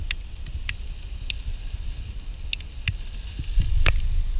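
Sparklers fizzing as they are lit, with a handful of sharp crackling clicks scattered through.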